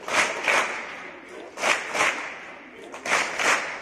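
A large group of schoolchildren clapping in unison, two claps at a time. The double clap comes three times, about every second and a half.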